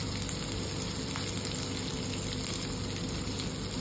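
Oil sizzling steadily as green masala paste fries in a mustard-seed and cumin tempering in a stainless steel kadhai, with a few small sharp pops.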